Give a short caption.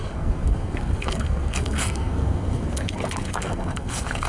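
Shallow creek water splashing and sloshing as a mink struggles with a muskrat it has caught, with many sharp little splashes and clicks.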